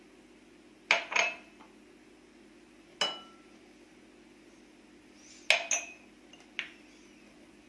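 A drinking glass knocking and clinking against the rim of a glass mixing bowl as flour is tipped out of it. There is a double knock about half a second in, a single ringing clink a couple of seconds later, then another double knock and a lighter tap. A steady low hum runs underneath.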